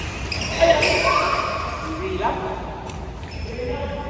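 Badminton play on an indoor court: a sharp crack of a racket striking the shuttlecock, then squeaks of rubber-soled court shoes on the floor, echoing in the hall.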